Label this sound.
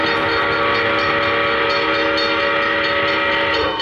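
train horn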